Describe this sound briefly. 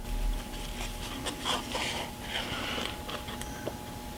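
Light clicking and clattering of small hobby objects being handled, a glass paint-thinner bottle among them.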